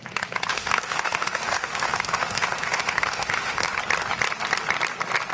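A large crowd applauding: dense, even clapping that starts suddenly and keeps going steadily.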